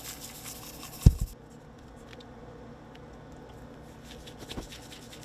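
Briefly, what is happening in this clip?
Cajun seasoning shaken from a shaker can onto raw fish fillets.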